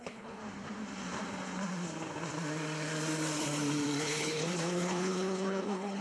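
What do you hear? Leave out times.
Hillclimb race cars, one after another, accelerating hard up a mountain road. Each engine's pitch climbs as it revs out and drops back at each gear change.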